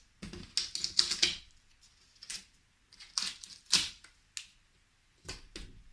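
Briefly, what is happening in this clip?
Paper cut-outs being peeled off an easel's paper sheet and handled: irregular rustling and crinkling of paper in bursts with short pauses, with sharp little clicks.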